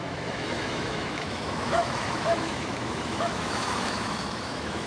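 Class 170 Turbostar diesel multiple unit passing close by, its underfloor diesel engines and wheels on the rails making a loud, steady running noise. A few short high squeaks come about two to three and a half seconds in.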